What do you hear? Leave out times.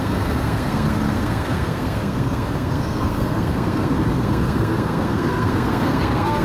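Steady street traffic noise with vehicle engines running.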